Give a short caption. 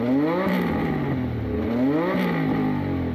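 A motorcycle engine revving up and down repeatedly.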